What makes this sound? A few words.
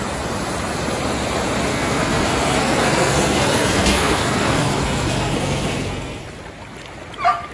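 floodwater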